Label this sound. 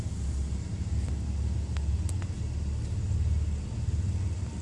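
engine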